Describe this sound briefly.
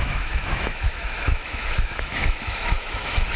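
Kayak paddled through a creek riffle: paddle strokes splashing and fast water rushing past the hull, with heavy wind buffeting on the microphone.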